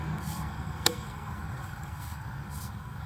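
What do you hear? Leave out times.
A single axe chopping into split red oak as a board is hewn from the log.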